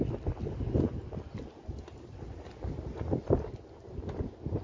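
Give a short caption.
Wind buffeting the camera microphone in uneven gusts.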